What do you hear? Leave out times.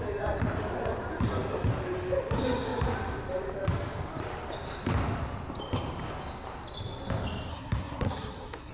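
A basketball bouncing on a hardwood court in a large, echoing sports hall, with players' voices calling out over it. The bounces are short, sharp thuds scattered through the play.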